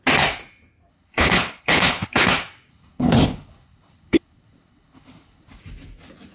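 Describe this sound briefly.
Pneumatic upholstery staple gun firing staples into a chair's wooden frame.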